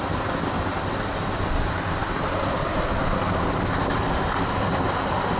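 Steady rushing background noise with an uneven low rumble and a few faint ticks.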